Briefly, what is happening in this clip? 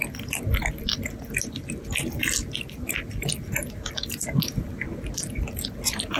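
Two ragdoll cats licking a paste treat from a squeeze pouch held in a hand: a quick, continuous run of wet licking clicks.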